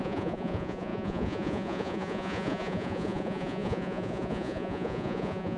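Steady wind rumble on the microphone, with a dune buggy's engine running under it as it climbs a steep sand dune.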